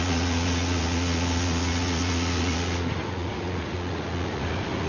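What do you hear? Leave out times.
Sawmill machinery running: a steady low hum throughout.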